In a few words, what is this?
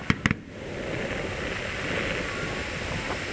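fireworks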